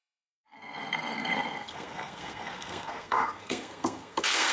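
Stone mortar and pestle: a soft steady hiss of small seeds trickling into the stone bowl. A little over three seconds in, the pestle starts pounding spices in it, with several sharp knocks and then two loud crunching strikes near the end.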